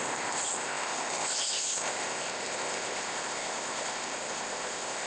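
Stream water flowing steadily, with two short splashes in the first two seconds, the second the louder, as a small brown trout is let back into the water.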